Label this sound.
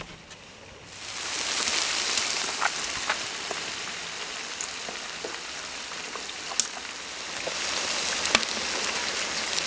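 frying fish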